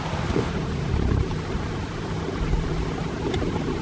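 Wind buffeting the camera microphone outdoors: a steady low rumble with no clear pitch, with a slightly stronger gust about a second in.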